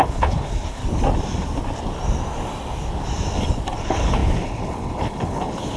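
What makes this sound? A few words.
wind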